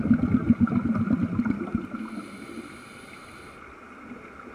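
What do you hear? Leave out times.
Underwater recording of a Mark V diving helmet venting air.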